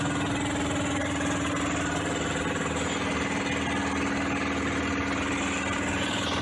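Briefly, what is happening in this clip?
A boat's inboard engine running steadily at an even speed during an engine test.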